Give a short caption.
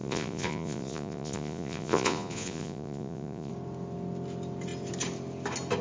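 Metal tongs clinking against a wire rack and a metal serving platter as roasted chicken pieces are picked up and set down, in irregular clicks and clinks over a steady low hum.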